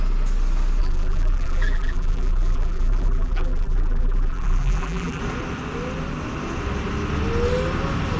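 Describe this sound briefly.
Jelcz M121M city bus heard from inside the passenger cabin, its diesel engine running with a steady low drone.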